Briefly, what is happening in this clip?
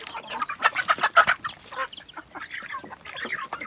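A flock of chickens clucking continuously as they crowd together pecking at feed.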